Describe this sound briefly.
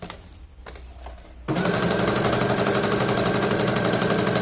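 Brother FS101 sewing machine running at a steady speed, sewing a straight-stitch seam through the fabric of a pillow cover.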